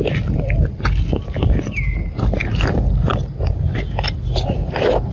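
A macaque biting into and chewing a green fruit, tearing the peel: irregular wet crunches, the loudest about four and a half seconds in.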